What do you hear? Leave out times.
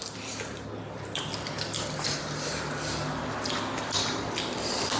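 Wet chewing and lip-smacking of people eating rice and meat curry by hand, with scattered sharp mouth clicks, over a low steady hum.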